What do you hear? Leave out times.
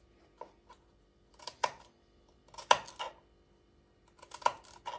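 Small kitchen knife slicing garlic cloves on a wooden cutting board.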